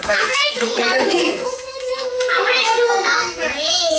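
Young children's voices, talking and calling out over one another, with one voice holding a long steady note in the middle.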